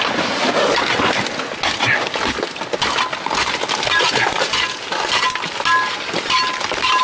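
Irregular scraping, crunching and clinking of a caver's boots and gear against hard snow, ice and rock while moving through a narrow passage, with short high squeaks in the second half.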